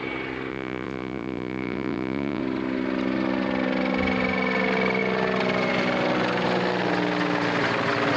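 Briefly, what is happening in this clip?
Mi-24P attack helicopter flying in close, with the rotor and its twin turboshaft engines running.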